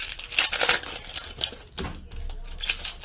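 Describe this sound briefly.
Foil wrappers of 2016 Donruss Optic baseball card packs being torn open and crinkled by hand: a run of irregular short crackling and rustling sounds with a few sharp clicks.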